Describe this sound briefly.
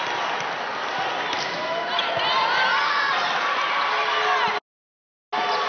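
Indoor volleyball game sound: players' and spectators' voices echoing in a large hall, with sharp smacks of the ball being hit during the rally.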